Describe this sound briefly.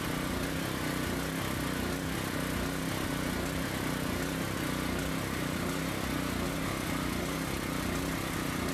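Extreme ET4000 generator's open-frame gasoline engine running steadily and loudly close by.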